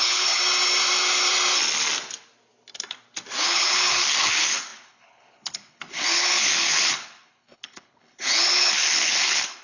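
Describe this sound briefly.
Power drill with its clutch set low, driving valve cover bolts down in eight short runs. Each run spins up to a steady whine and stops, with a pause between bolts.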